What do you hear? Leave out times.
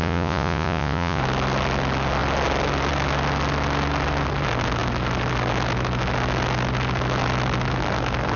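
Racing kart's engine running at speed, heard onboard, its note holding fairly steady with small shifts in pitch, over a constant rush of wind and road noise.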